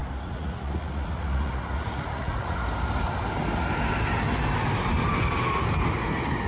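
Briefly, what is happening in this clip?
Interstate highway traffic with tractor-trailers passing.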